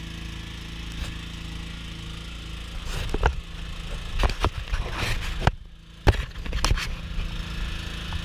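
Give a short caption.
Small engine running steadily at an even pitch.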